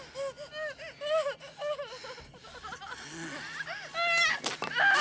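A wounded woman's choked whimpering gasps, short rising-and-falling cries repeating two or three times a second, with a longer higher cry about four seconds in. A loud, sharp burst comes near the end.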